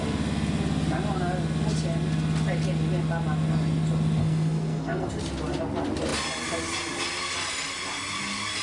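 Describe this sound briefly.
Class 317 electric multiple unit heard from inside the carriage, running with a steady low hum under passengers' chatter.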